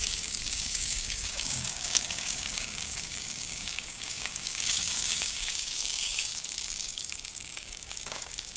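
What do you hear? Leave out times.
Floured fish pieces frying in hot oil and fat in a small pan over a wood fire, a dense, crackling sizzle.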